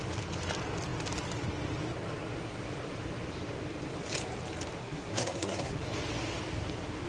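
Plastic grocery packaging crinkling as packs are handled and put into a wire shopping cart, a few short crinkles, the clearest about halfway through and again around five and a half seconds in, over a steady low store hum.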